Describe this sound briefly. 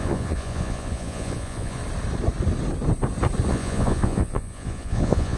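Ocean surf breaking and washing up a beach, with wind buffeting the microphone.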